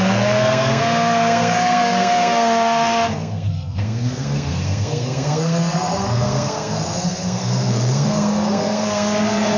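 Several bump-and-run race car engines revving at once, loud, their pitches climbing and falling as the cars accelerate and lift off. The sound cuts out briefly about a third of the way in.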